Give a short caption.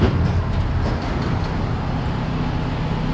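2016 Isuzu NRR box truck's four-cylinder turbodiesel idling steadily.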